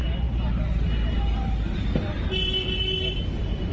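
Busy street traffic with a steady low rumble and people talking in the background. A vehicle horn honks briefly early on and again for under a second about two and a half seconds in.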